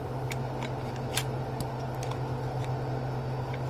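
A few light metallic clicks as a semi-automatic pistol's slide is worked back by hand, the most distinct about one and a half seconds in, over a steady low hum.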